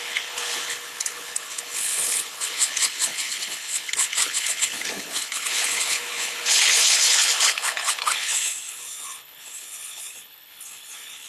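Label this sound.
rasp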